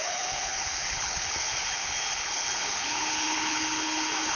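Cordless stick vacuum switching on and running with a steady whine. About three seconds in a Milwaukee cordless drill spins up and runs briefly over it, pre-drilling a 7/64-inch pilot hole into a wall stud.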